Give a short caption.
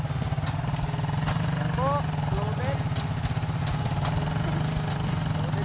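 Motorcycle tricycle engine running at a steady cruise, a constant low drone, with wind and road noise.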